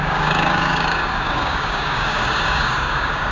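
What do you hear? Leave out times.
A car engine accelerating.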